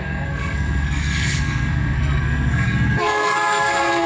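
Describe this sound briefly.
A diesel freight locomotive's horn sounds the grade-crossing signal, long, long, short, long, over the steady ringing of the crossing-signal bells. After the last blast the train reaches the crossing and freight cars roll past with a rumble and clatter of wheels on rail joints.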